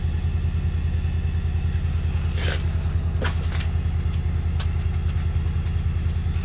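An engine running steadily at idle: a low, evenly pulsing hum, with a few sharp clicks over it about two and a half to four and a half seconds in.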